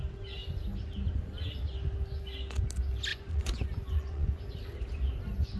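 A group of sparrows chirping, with short chirps following one another several times a second and a couple of sharper high calls near the middle. A low rumble runs underneath.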